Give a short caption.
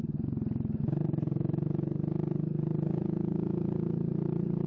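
TopTrail small motorcycle's engine running under way, heard from the handlebars.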